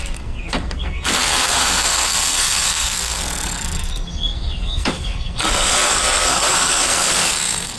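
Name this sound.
power tool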